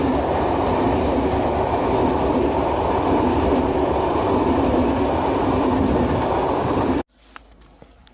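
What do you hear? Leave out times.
VR Sm3 Pendolino electric train passing at speed.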